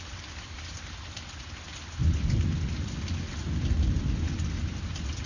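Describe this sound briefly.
Steady rain falling in a severe thunderstorm.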